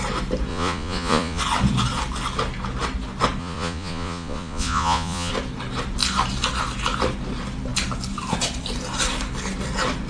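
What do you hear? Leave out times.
Close-up crunching and chewing of chunks of crumbly frozen ice, a dense stream of small crackles and bites, over a steady low hum.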